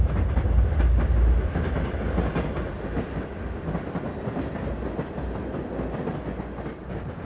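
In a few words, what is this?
rumble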